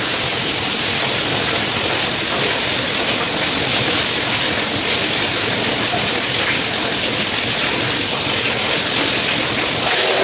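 Steady soft hiss throughout, with one short louder rustle about nine and a half seconds in.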